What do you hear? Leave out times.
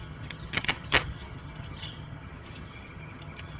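Foam wing halves of a Penguin RC plane being pushed together onto the spar: a few sharp clicks and knocks.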